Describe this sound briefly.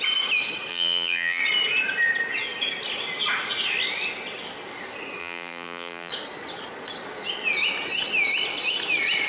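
Several songbirds singing at once, a dense run of quick repeated chirps and trills that goes on without a break, over a faint steady background hiss.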